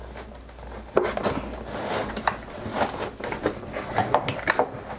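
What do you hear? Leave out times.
iRangeX IRX IR8M radio transmitter's plastic case being worked out of its foam packing insert: irregular clicks, knocks and scraping of hard plastic against foam, with a few sharper knocks along the way.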